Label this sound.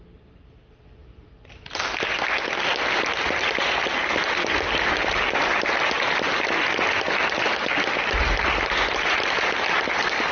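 applause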